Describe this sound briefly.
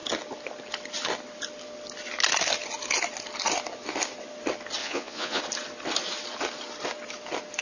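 Close-miked chewing and crunching of tortilla chips.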